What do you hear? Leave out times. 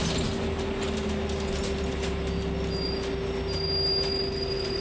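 Cabin sound of a Volvo 7900A Hybrid city bus, diesel-electric hybrid drive: a steady whine over a low drivetrain rumble.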